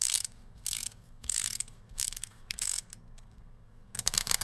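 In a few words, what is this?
film projector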